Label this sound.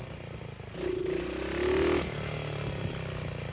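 small engine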